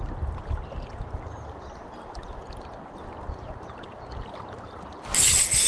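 Wind rumbling low on the microphone over running river water. About five seconds in, a spinning reel suddenly whirs loudly with a thin high whine as a fish is hooked.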